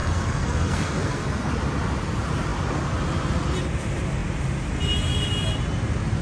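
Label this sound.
traffic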